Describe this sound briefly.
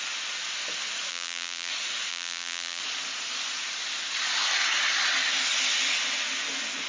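Eggplant, potato and green vegetable pieces frying in oil and spice paste in a metal pot: a steady sizzle.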